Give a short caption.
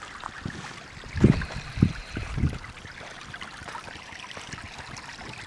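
Shallow creek water running and rippling steadily.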